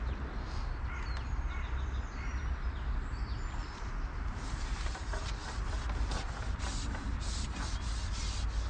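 Wind buffeting the microphone with a steady deep rumble, with birds chirping. From about halfway, a run of short, high ticks comes about three a second.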